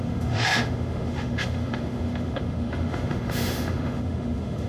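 A man's short snort of a laugh through the nose about half a second in, then a softer breath a few seconds later, over a low steady hum.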